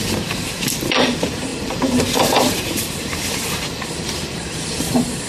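Värnamo metal shaper turned over by hand with its crank handle, its motor not running: a few scattered light metallic clicks and clunks, the loudest about a second in and a pair about two and a half seconds in.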